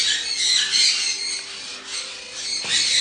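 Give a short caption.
Grey parrots screeching and squawking together in a loud, continuous chorus that starts suddenly a moment in. It is broken by two sharp whistles, one sliding down in pitch and a later one sliding up.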